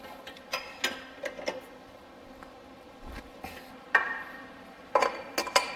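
Scattered clanks and clinks of steel on steel as the milling-machine vise handle is worked and parts are handled, then a louder cluster of clanks with a short metallic ring from about three and a half seconds in.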